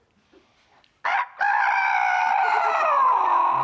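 A man imitating a rooster's crow with his voice: a short first note about a second in, then one long, high call that slides down in pitch toward the end.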